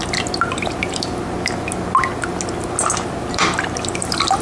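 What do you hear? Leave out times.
Metal tongs lifting soaked dried chiles out of a glass bowl of soaking liquid.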